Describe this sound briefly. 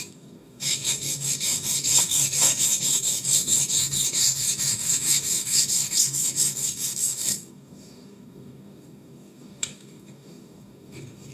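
A 154CM-steel folding-knife blade (Kizer Fighter) scraped back and forth across the coarse side of a DMT Duo Sharp diamond sharpening plate in quick rasping strokes.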